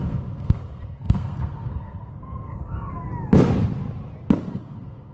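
Aerial fireworks shells bursting overhead: a string of five or six booms, the loudest about three and a half seconds in, each trailing off in an echo.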